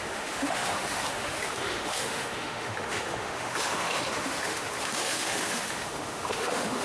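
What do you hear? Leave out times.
Shallow river rapids rushing steadily.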